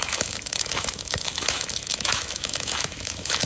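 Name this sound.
footsteps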